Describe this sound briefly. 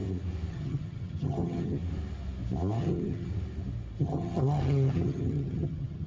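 Toyota Corolla four-cylinder engine through a Borla S-Type cat-back exhaust, heard at the tailpipe.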